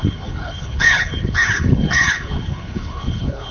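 A crow calling three caws in quick succession, about halfway through.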